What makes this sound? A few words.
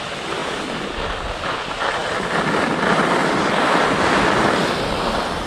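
skis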